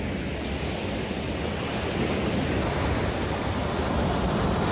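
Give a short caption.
Ocean surf breaking on a sandy beach, the wash rising and falling as each wave comes in.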